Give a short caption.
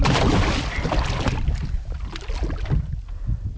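Seawater splashing and sloshing against the side of a small outrigger boat as a hooked dogtooth tuna thrashes alongside the hull, over a steady rumble of wind on the microphone.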